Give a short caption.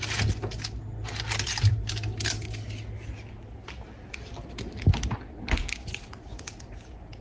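Plastic snack-bar wrapper crinkling and tearing open in irregular clusters of sharp crackles.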